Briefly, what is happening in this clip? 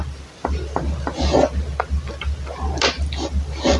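Oil pastel being worked over card paper: irregular light ticks and short scratchy strokes.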